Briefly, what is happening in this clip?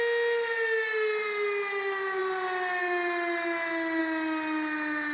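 Volunteer fire station's alarm siren sounding the call-out for the firefighters. Its tone dips slightly.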